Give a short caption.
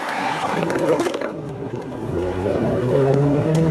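Toyota Yaris 1.3 VVT-i four-cylinder engine with a sports exhaust, heard from inside the cabin.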